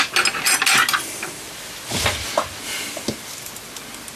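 Metal hand tools clattering and clinking for about a second as they are rummaged through and one is picked up, followed by a few softer taps and knocks.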